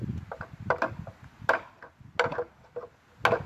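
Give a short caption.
Hand-held rings knocking against the wooden pegs and frame of a rig obstacle as a climber swings along it, hooking a ring onto the next peg with each swing.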